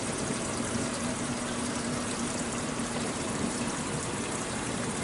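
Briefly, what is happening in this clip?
Steady trickle and wash of water circulating through a saltwater reef aquarium.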